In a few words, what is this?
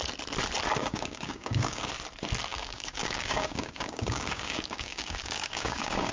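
plastic wrapper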